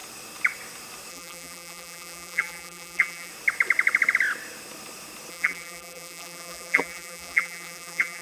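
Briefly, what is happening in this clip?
Indian nightjar singing.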